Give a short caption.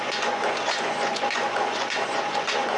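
Metal shaper running, its ram stroking back and forth while facing a naval bronze steam engine cylinder casting: a continuous clatter of clicks and knocks over a steady whine.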